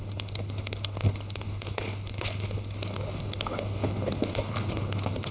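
A dog eating a small piece of grilled chicken: a few sharp, separate chewing clicks over a steady low hum, bunched about one and a half seconds in and again near the end.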